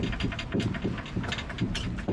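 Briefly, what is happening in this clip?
Irregular knocks and slaps on the boat's metal deck and rail as black rockfish are unhooked and flop about, over a low steady rumble of boat and sea.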